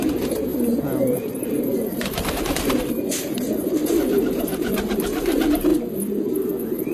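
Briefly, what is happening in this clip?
A flock of domestic pigeons cooing, many calls overlapping into one continuous low burble.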